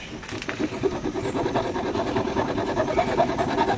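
Hacksaw blade sawing back and forth through the side of a plastic fish box in steady repeated strokes.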